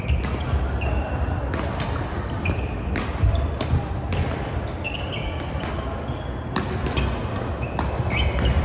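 Badminton play in a sports hall: irregular sharp racket-on-shuttlecock hits and short high shoe squeaks on the court floor, over a low murmur of voices.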